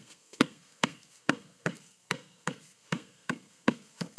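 Basketball dribbled on a concrete slab: a steady run of bounces, about two and a half a second, slightly quicker near the end.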